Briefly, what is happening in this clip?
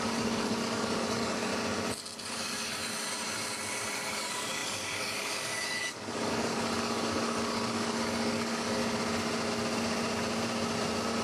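Power saw running and cutting excess off a molded plastic orthotic shell, a steady loud machine noise with a constant motor tone.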